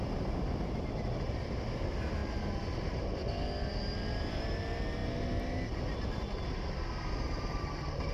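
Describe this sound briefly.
Open-cockpit 1976 Beagle Mk4 clubmans racing car's engine running hard at racing speed, heard onboard under a steady rush of wind.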